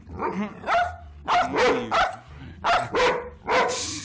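Dogs barking loudly and repeatedly in quick bursts of short barks, reacting to unfamiliar new streaming icicle lights.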